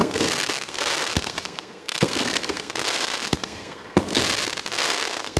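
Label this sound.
firework cake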